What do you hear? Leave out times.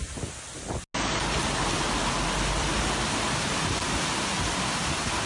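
Torrential rain pouring down in a steady, dense hiss during a violent storm.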